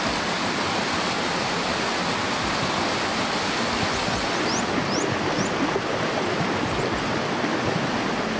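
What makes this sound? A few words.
water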